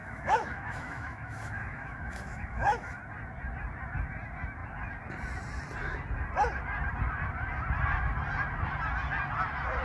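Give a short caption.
A flock of geese honking in a dense, many-voiced chorus that grows steadily louder as the flock comes nearer.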